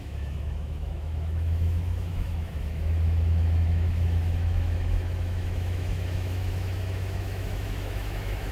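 Car engine and road noise heard from inside the cabin: a steady low drone that swells about two and a half seconds in as the car pulls away from the light and picks up speed, then eases a little.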